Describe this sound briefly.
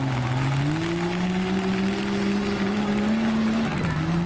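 Jeep Cherokee engine idling with a low rumble.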